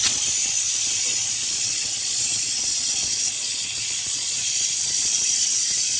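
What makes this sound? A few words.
wind-up toy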